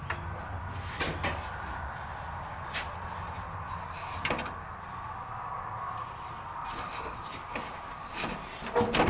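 Tractor's metal foot pedals and steel footplate knocking and clunking under a bare foot, a few scattered knocks and then a louder cluster of clunks about nine seconds in, over a faint steady hum.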